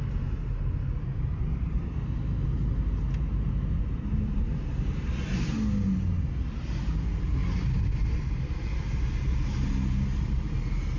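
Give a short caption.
Car driving through town, heard from inside the cabin: a steady low engine and road rumble, with a few brief louder swells.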